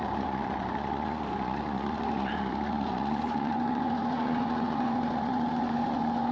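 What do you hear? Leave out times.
Compact tractor's engine running steadily while the tractor drives.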